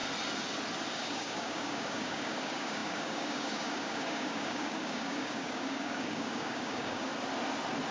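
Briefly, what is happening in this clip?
Jet airliners' turbofan engines running, a loud steady rushing noise.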